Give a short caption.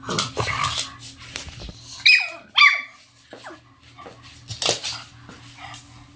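A mini Australian Shepherd puppy and an older dog playing.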